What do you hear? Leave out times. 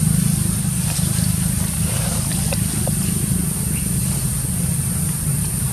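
Outdoor background noise: a steady low hum with a constant high hiss above it, and a few faint clicks.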